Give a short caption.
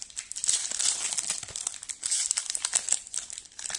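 Foil wrapper of a Topps Bundesliga Chrome trading-card pack crinkling as it is handled and torn open, a dense run of irregular crackles.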